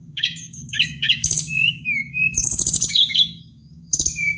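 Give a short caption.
Brown-chested jungle flycatcher (SRDC, Sikatan Rimba Dada Coklat) singing: a fast, varied run of short high chirps, whistled glides and quick trills with only brief pauses.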